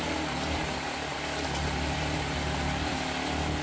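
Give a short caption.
Motorcycle engine running at low speed, heard from the rider's seat.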